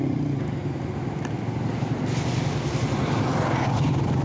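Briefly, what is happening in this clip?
Motor vehicle engine noise.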